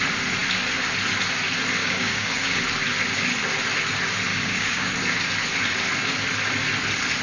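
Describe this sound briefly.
Heavy stream of tap water pouring into a pool of water, splashing and bubbling steadily.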